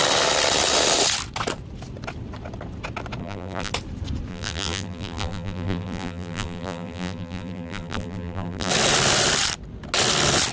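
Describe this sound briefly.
Milwaukee cordless electric ratchet on a long extension, run in three bursts to back out headlight mounting bolts.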